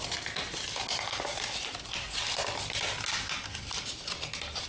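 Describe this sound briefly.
A sheet of paper being folded and creased by hand into an origami crane: dense rustling and crackling with quick, crisp snaps as the creases are pressed.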